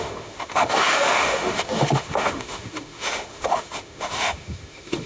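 Hands scraping and churning sand in a plastic drum, mixing in a pond-treatment chemical: gritty rasps, the longest in the first two seconds, then a string of shorter strokes.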